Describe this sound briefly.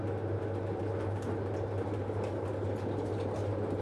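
A steady mechanical hum with a low drone, from a running appliance in the room. Over it come a few faint crinkles and ticks as a yeast sachet is torn open by hand and teeth.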